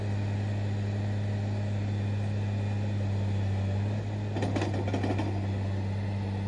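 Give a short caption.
Komatsu hydraulic excavator's diesel engine running under digging load, a steady low hum that swells and eases as the machine works.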